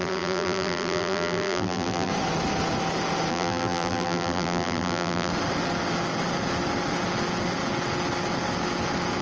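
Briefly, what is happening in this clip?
Onboard sound of a Skip Barber 2.0-litre formula car's engine under full throttle, its note rising.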